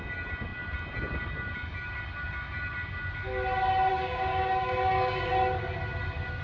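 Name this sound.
train horn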